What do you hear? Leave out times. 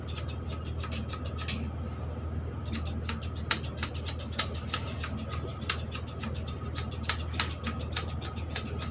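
Grooming shears snipping through a long-haired cat's fur in long runs of rapid snips, with short pauses, over a steady low hum.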